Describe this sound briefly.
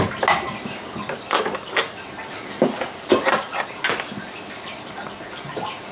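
Steel bench vise being worked to press a ball bearing into a 3D-printed plastic block.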